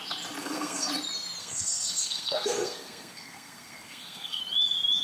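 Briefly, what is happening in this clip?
Small birds chirping and calling on and off.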